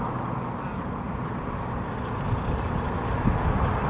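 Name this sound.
dump truck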